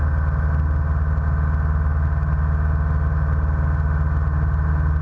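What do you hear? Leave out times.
Light single-engine airplane's piston engine and propeller running steadily at an even pitch, heard from inside the cockpit.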